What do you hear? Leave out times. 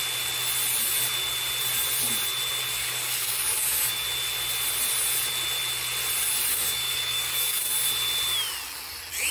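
DeWalt angle grinder running with a steady high whine while its disc grinds the steel cutting teeth of a hedge trimmer blade to sharpen them.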